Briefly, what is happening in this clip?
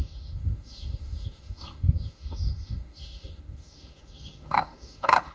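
Birds calling: rapid, high, short chirps go on all the way through.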